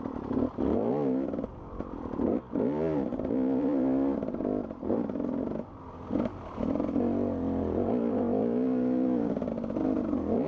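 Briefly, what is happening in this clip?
Enduro dirt bike engine heard from on board, revving up and down with throttle chops and gear changes.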